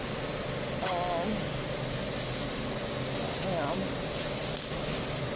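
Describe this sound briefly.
Steady hum of a warehouse store's refrigeration and air handling, with faint distant voices and the rustle of plastic produce bags and clamshells being handled.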